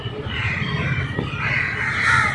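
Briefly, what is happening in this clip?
Birds chirping and calling, many short calls overlapping.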